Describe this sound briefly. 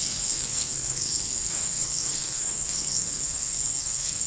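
Insects in forest making a steady high-pitched drone.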